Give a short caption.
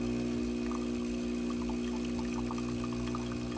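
Breville espresso machine's pump humming steadily during a shot, as espresso streams from the portafilter spouts into a mug with faint dripping ticks.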